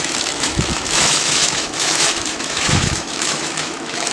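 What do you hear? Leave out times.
Clear plastic wrapping crinkling and rustling as it is handled and pulled off a new padded pet bed, full of irregular sharp crackles, with a few dull low thumps from handling.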